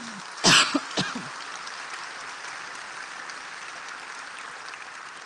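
A large audience applauding, an even patter of many hands that slowly fades toward the end. There is one short, louder sound about a second in.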